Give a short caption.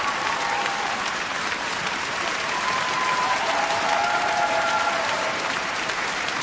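Arena audience applauding a figure skater after her program.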